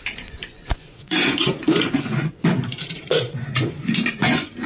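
Metal pots and kitchen utensils clattering and knocking against each other and the counter: a string of knocks and clatters, the first loud one just over a second in.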